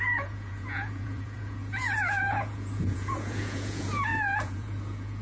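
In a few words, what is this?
puppy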